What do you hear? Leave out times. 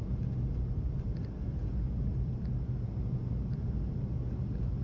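Steady low rumble of a McDonnell Douglas MD-88 airliner in operation, its rear-mounted Pratt & Whitney JT8D turbofans and the rushing air heard from inside the cabin, holding an even level throughout.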